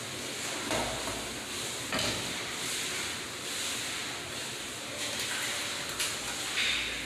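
Two sharp knocks, about a second and one and a half seconds in, and a few lighter clicks later, over a steady hiss: the handling of a breaker panel's metal cover during fitting.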